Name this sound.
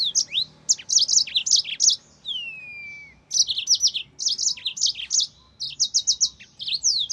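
canary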